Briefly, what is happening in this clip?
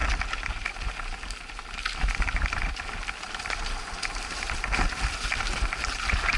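Mountain bike rolling down a packed-snow track, its tyres crunching and hissing over the snow.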